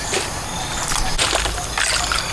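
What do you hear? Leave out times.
Water trickling and sloshing as sliced bamboo shoots are rinsed by hand in a basin of water and lifted out dripping.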